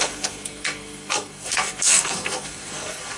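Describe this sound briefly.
Hand tools clicking and clinking against the metal of a Yamaha FZS1000's right footrest bracket as its bolts are worked loose: sharp metallic clicks in short irregular clusters, with pauses between them.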